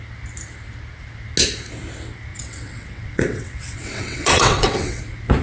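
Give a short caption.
Pliers working steel welded-wire fencing.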